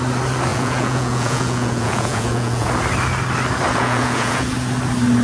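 Jet ski engine running steadily at speed: a low, even hum under the rush of water and wind.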